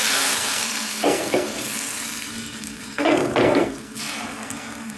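Thin neer dosa batter sizzling on a hot nonstick tawa, the hiss fading as the crepe sets and its lacy holes form. A couple of brief knocks from the ladle come about one and three seconds in.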